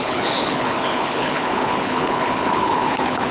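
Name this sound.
footsteps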